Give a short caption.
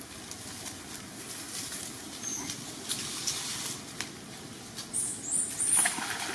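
Young macaques moving about in shallow muddy water and brush: scattered taps, rustles and small splashes over a steady low wash of running water.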